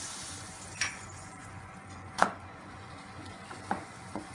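A wooden spatula knocking against a non-stick kadai, four sharp knocks with the loudest about halfway through, as a flipped paratha is laid back down in the pan. Melted butter sizzles faintly in the pan at first, then fades.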